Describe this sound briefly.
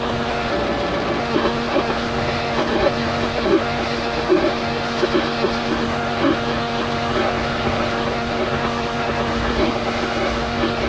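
Diesel-electric locomotive engines running steadily close by, a dense, unbroken engine sound with a faint steady hum in it.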